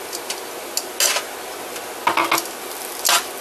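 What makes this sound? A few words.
kitchen tongs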